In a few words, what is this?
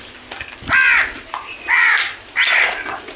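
crow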